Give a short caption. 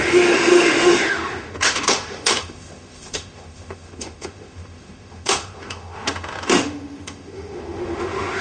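Kenwood stand mixer kneading bread dough with its dough hook, the motor running with a wavering hum.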